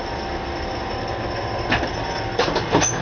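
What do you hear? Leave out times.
Hardinge DSMA automatic turret lathe running, a steady mechanical hum with several fixed tones.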